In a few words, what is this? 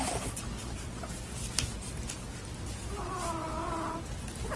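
kitten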